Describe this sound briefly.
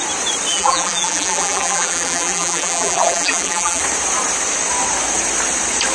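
Steady high-pitched insect drone, with a few short bird chirps and brief calls now and then.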